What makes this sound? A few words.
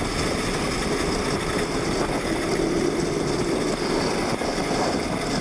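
go-kart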